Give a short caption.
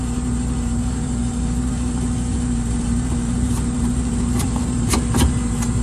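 2012 Carrier AC condensing unit running, with the compressor humming steadily under the condenser fan. The compressor had not been starting, and a capacitor reading about 0.2 microfarads on the Herm terminal was found failed.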